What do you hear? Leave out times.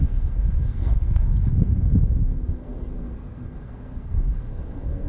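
Indistinct voices, with no clear words, over outdoor background noise.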